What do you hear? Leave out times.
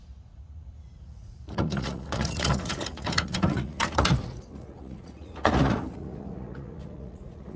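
Tools and gear being handled inside a work van.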